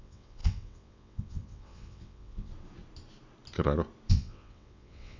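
Computer keyboard keystrokes: a handful of separate sharp clicks spaced irregularly, about a second apart.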